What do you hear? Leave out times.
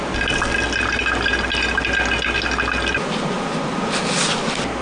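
Coffee maker brewing, pouring a thin stream of coffee into a stainless steel tumbler.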